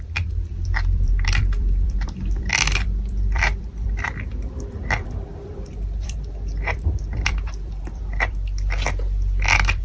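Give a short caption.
Pomeranian puppy chewing and gnawing a raw pork backbone.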